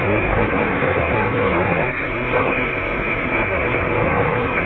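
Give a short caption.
Multirotor drone's motors and propellers whirring steadily, recorded on the drone's own camera: a constant whine with a few held tones that waver slightly in pitch as the motors adjust.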